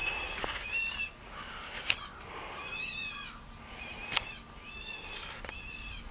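A bird calling in short pitched calls, about four of them spaced a second or two apart, each bending up and down in pitch. Two sharp clicks fall between them.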